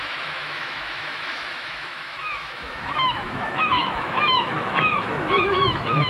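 A steady rushing hiss, then from about two and a half seconds in many short, harsh gull calls in quick succession, several a second, over outdoor background noise.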